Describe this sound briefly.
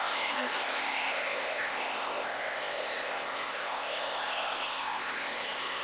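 Several Formula TKM 100cc two-stroke kart engines running on track, their notes overlapping and constantly rising and falling as the karts brake into and accelerate out of the corners.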